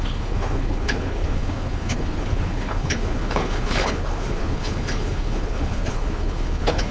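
A clock ticking slowly and evenly, about once a second, over a low steady room hum.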